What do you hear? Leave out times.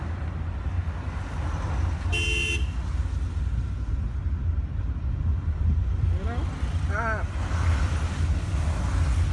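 Steady road and engine rumble heard from inside a moving car, with passing traffic.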